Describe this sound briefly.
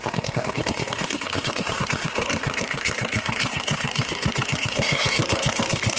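Single-cylinder Bullet engine running steadily at a constant speed with an even, rapid beat of firing strokes, belt-driving a small water pump that lifts water out of a well.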